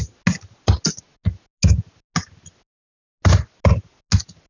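Typing on a computer keyboard: about a dozen separate keystrokes at an uneven pace, in two runs with a pause of about a second between them.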